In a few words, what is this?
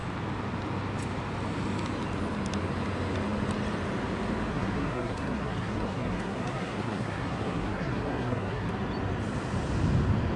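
diesel locomotive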